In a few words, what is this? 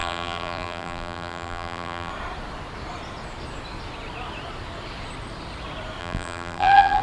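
locomotive whistle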